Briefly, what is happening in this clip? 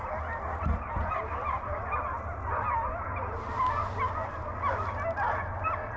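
A pack of deer hounds in full cry running a deer, heard from a distance as a continuous chorus of overlapping baying voices.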